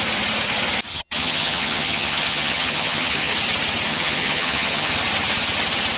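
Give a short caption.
M-sand washing plant running: a bucket-wheel sand washer and a vibrating dewatering screen with its vibrator motors, with wet sand slurry and water pouring through.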